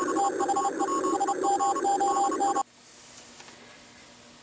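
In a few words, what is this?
morse key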